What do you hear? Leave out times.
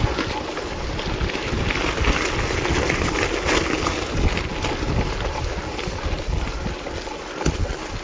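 Wind buffeting the microphone over the rolling noise of a mountain bike ridden on a wet, muddy trail.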